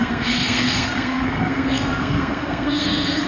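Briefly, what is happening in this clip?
Class 8100/8300 DART electric multiple unit pulling away, its low motor whine rising slowly in pitch as it accelerates. Several short bursts of hiss come and go over it.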